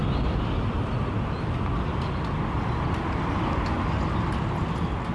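Outdoor park ambience: a steady low rumble with a few faint, high, short chirps.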